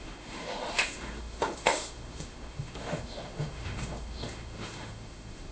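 Mouth and hand sounds of people eating rice and stew with their fingers: chewing and lip smacks, with a few sharp clicks, the loudest about a second and one and a half seconds in.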